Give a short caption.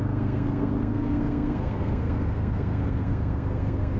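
Harley-Davidson Dyna Super Glide Custom's air-cooled V-twin running steadily at highway cruising speed, heard from the rider's position on the moving bike. The engine note shifts slightly a couple of times.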